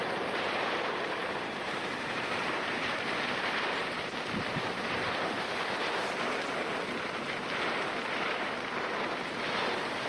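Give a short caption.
Severe thunderstorm winds with heavy rain: a steady rushing noise that swells and eases, with gusts buffeting the camcorder's microphone.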